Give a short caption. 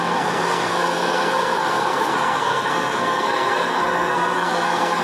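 Massey Ferguson 7360 PL Beta Paralevel combine harvester running steadily under load while harvesting, its engine hum mixed with the whir and rattle of the header and threshing machinery.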